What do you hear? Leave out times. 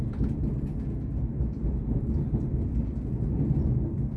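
V/Line VLocity diesel railcar running along the line, heard from the driver's cab: a steady rumble of engine and wheels on rail.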